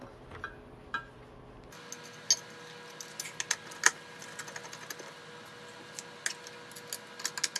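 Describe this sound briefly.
Handling noise from hands working inside an opened UPS case while foam pads are stuck onto its lead-acid batteries.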